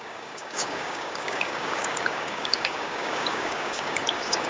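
Shallow river water running and trickling around a landed fish in a net, with small scattered splashes; it grows a little louder about half a second in.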